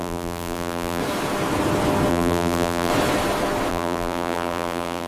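Ocean surf: a wave washing in and drawing back, a steady rush that builds to a peak about halfway through and then eases off, with a faint steady hum beneath it.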